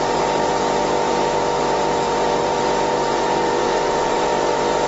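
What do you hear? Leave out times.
Blue Hyundai twin-motor V-twin air compressor running steadily after switch-on, pumping up its tank.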